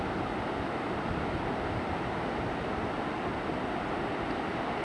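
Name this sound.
ocean surf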